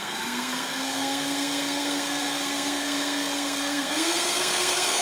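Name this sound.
blender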